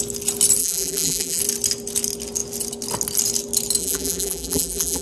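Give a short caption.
Tangled metal costume jewelry (gold-tone chains and spike pendants) jingling and clinking as it is lifted and shuffled by hand.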